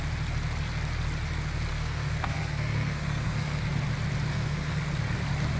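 Jeep Cherokee's engine running low and steady as it crawls slowly over a wet, rocky trail, with a steady hiss of running water around it.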